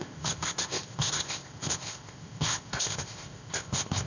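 Pen writing on notebook paper: a run of short, faint scratchy strokes with brief pauses between letters.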